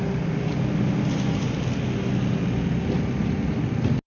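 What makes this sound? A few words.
outdoor ambience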